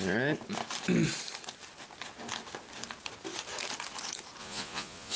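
Wax-paper trading card packs crinkling in the hands as they are taken out of their cardboard display box, in irregular small crackles.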